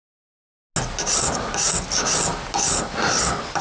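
Hand-cut rasp stroking back and forth across a slab of water buffalo horn held in a vise, thinning it down. The strokes start about a second in and come about two a second, each a short, gritty rasp.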